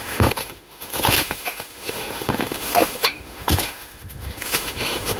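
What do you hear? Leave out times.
A small ultralight shovel chopping and scraping into soil, roots and dead leaves, with a gloved hand raking out dirt: irregular sharp strikes mixed with gritty scraping.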